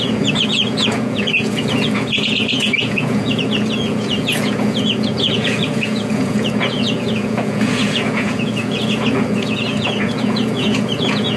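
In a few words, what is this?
chick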